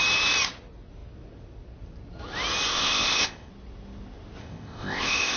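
Handheld power driver running three times, about a second each, driving fasteners. Each run has a whine that rises quickly in pitch and then holds steady, and each ends abruptly with a sharp click.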